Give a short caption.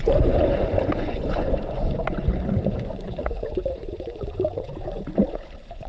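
Underwater water noise picked up by a camera in its waterproof housing.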